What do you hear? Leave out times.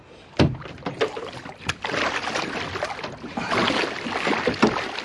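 A large hooked fish thrashing at the surface against a boat's hull.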